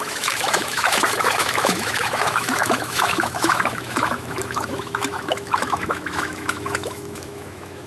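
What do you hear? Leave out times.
Shallow lake water splashing and sloshing as a dog wades through it, in quick runs of short splashes.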